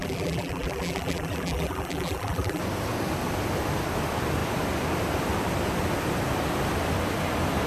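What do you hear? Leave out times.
River rapids rushing through a rocky gorge.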